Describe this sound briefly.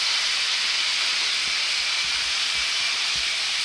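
Model railway trains running on the layout's track: a steady hissing rattle of wheels on the rails with a faint steady whine, and a few sharp clicks.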